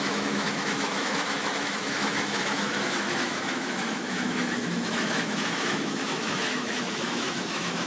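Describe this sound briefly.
Water gushing and splashing out of a high-pressure-water PET bottle label-removing machine as it discharges labels and bottle pieces, over a faint steady machine hum.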